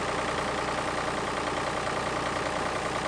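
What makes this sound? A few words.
backhoe engine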